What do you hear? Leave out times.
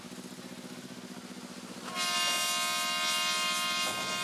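A horn blows two long steady blasts.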